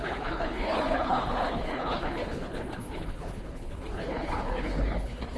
Yuanli Station, Yuanli Township - Walking at the station
Walking at the station, Many high school students
Miaoli County, Taiwan, 19 January 2017